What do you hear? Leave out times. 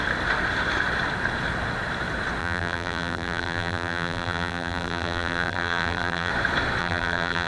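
River water rushing and splashing around a kayak's bow as it is paddled down a fast, rippling stretch of river, with small splashes from the paddle.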